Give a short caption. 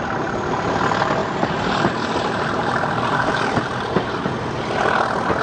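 Class 37 diesel locomotive's English Electric V12 engine working hard under power, heard from an open carriage window, with the coach wheels clicking over rail joints.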